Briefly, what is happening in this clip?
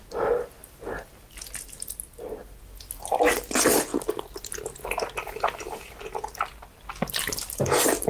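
Close-miked eating: noodles chewed and slurped and crisp fried food crunched in the mouth, a dense run of short wet and crackly sounds.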